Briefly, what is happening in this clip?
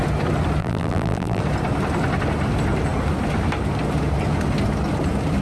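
Bucket wheel excavator running while digging: a steady, loud mechanical rumble with a low hum and scattered faint clanks.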